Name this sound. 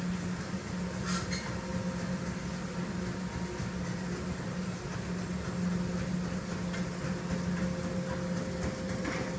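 ship machinery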